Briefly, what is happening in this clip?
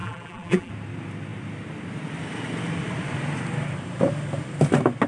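Plastic-wrapped cigarette cartons being handled and set down.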